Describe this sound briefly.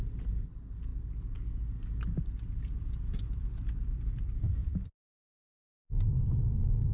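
Steady low rumble of a car driving, heard from inside the cabin.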